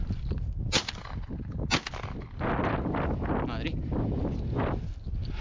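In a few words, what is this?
shotgun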